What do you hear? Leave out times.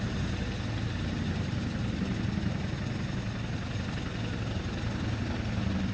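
Boeing CH-47 Chinook tandem-rotor helicopter running on the ground with its rotors turning, a steady low rotor and engine sound.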